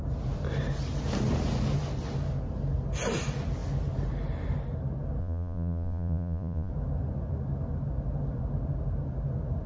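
A person breathing out through the nose a few times in the first half, the loudest breath about three seconds in, over a steady low room hum.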